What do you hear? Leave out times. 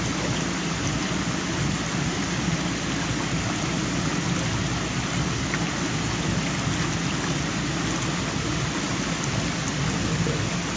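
Shallow rocky stream flowing steadily over stones, a continuous rush of water.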